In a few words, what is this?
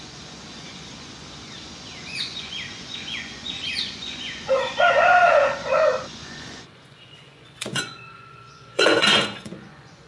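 rooster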